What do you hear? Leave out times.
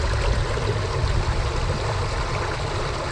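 Shallow stream of clear water running steadily over rock, close by.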